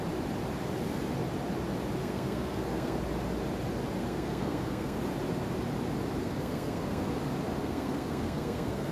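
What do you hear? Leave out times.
An amphibious assault vehicle's engine running as the vehicle churns through the water out of a ship's flooded well deck: a steady, heavy rushing noise with a couple of deeper swells.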